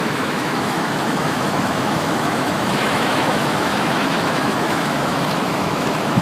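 Steady rain falling in a thunderstorm, an even hiss with a single short tick near the end.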